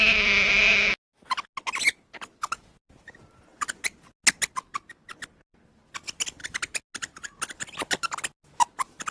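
An otter's whining call, about a second and a half long, at the start. Then a scatter of short sharp clicks and ticks, sparse at first and coming thickly through the second half.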